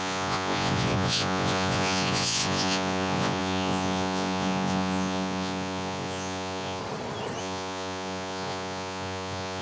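Outdoor garden ambience: a steady low hum with faint high bird chirps around the middle, and a few sharp clicks and knocks in the first three seconds.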